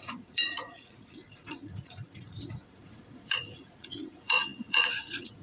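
Chopsticks clicking against a ceramic plate while picking up pieces of fried cabbage-and-egg fritter: four sharp, ringing clicks, one about half a second in and three close together past the halfway point.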